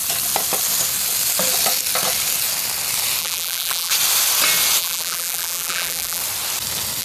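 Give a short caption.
Potato wedges sizzling on a hot, oiled steel grill plate.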